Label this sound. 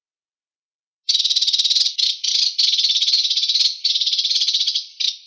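songbird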